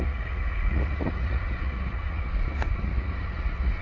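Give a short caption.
Steady low rumble and drone of a large container ship passing close, with a steady high hum running through it. Wind gusts buffet the microphone in irregular thumps.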